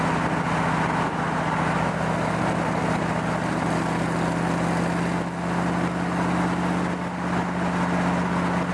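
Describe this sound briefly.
Superformance Cobra's 7.0-litre V8 running steadily while cruising, its engine speed nearly constant, with wind and road noise in the open car.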